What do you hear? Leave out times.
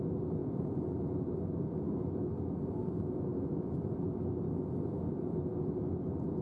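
Steady cabin noise inside an Airbus A321-231 in flight: the rush of airflow and the drone of its IAE V2500 turbofan engines, with a constant hum under it.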